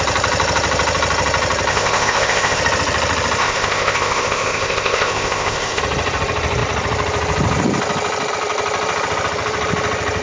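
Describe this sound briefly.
Suzuki RV125 Van Van's single-cylinder four-stroke engine idling steadily, heard close to the engine and exhaust.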